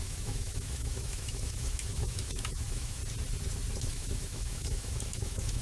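A steady low rumble under a constant hiss, with a few faint crackles scattered through it.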